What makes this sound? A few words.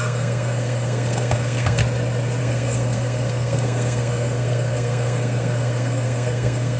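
frying egg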